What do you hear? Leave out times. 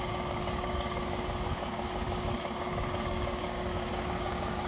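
DAF XF 480's 12.9-litre six-cylinder diesel (PACCAR MX-13) idling steadily, first heard from in front of the truck.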